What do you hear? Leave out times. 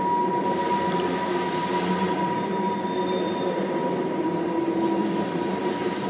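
Railroad tank cars of a freight oil train rolling past.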